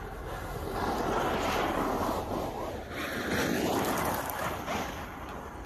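Traxxas Unlimited Desert Racer RC truck driving fast on a dirt track: its electric motor whine and tyres kicking up dirt grow louder and peak as it passes close by about three and a half seconds in, then fade as it drives away.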